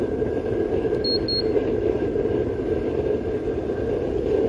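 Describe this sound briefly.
Homemade waste-oil burner stove running on its electric blower fan, a steady loud rushing noise of forced air and flame.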